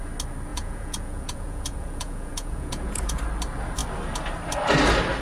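Car turn-signal indicator ticking steadily, about three clicks a second, over the low hum of an idling engine. Near the end a sudden loud rush of noise cuts in, the loudest sound here.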